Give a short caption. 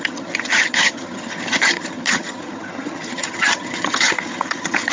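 Brown paper mailing envelope being torn open by hand.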